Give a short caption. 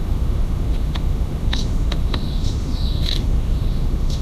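Carrion crow's bill pecking at a fat ball and seed in a plastic feeding dish.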